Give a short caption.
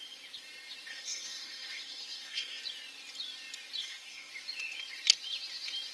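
Wild birds calling and singing, with several series of quick repeated chirps, over a faint steady background hiss.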